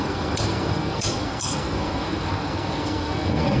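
A plastic headlight housing being worked by hand while a screw is turned out, giving a few small sharp clicks in the first two seconds over a steady low room hum.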